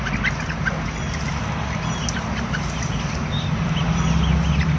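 Young chickens, about a month old, giving many short, scattered high chirps as they are being caught in their pen. A low steady hum grows louder from about four seconds in.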